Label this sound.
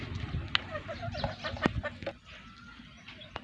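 birds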